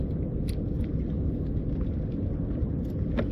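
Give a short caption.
Steady low rumble of wind buffeting the microphone, with a few faint clicks scattered through.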